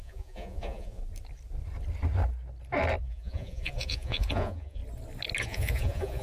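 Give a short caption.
Underwater camera sound: a steady low water rumble as a diver in a full-face mask swims upward, with several louder rushing bursts of bubbling air.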